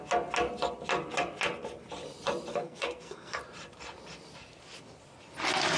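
Metal filler cap being screwed back onto the hydraulic oil filler neck of a Caterpillar D4D dozer: a run of quick light clicks, about three or four a second. Near the end, a louder scraping rustle as the seat cushion is lifted.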